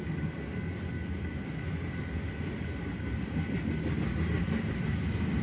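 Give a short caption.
Loaded crude oil tank cars of a freight train rolling steadily past over a grade crossing: a continuous low rumble of wheels on rail, with a steady high-pitched ringing tone above it.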